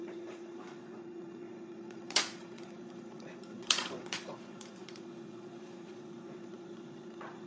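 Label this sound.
running water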